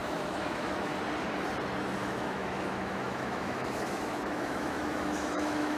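Large heavy-duty lathe running: a steady mechanical hum and noise from the headstock and drive, with a faint steady whine coming in about halfway through.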